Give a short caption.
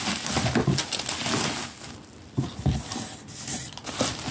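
Bubble wrap and plastic packaging crinkling and rustling in irregular bursts, with sharp clicks and crackles, as masks are lifted out of a cardboard box.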